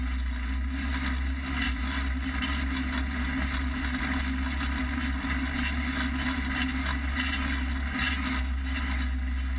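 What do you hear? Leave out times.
Polaris RZR side-by-side running steadily at trail speed, heard from a camera mounted on the vehicle, with wind noise and frequent small knocks and rattles over the bumps.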